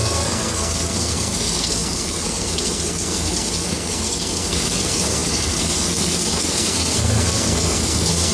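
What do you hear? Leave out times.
Shower running.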